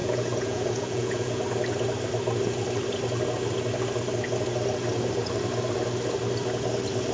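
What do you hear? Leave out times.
Aquarium water bubbling and trickling steadily over a low hum from the tank's equipment.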